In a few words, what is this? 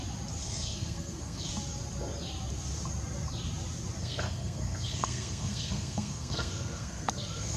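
bird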